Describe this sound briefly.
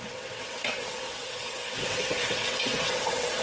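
Sliced beets, onions and carrots frying in oil in a pot with a steady sizzle while a wooden spoon stirs them. A few sharp knocks of the spoon against the pot.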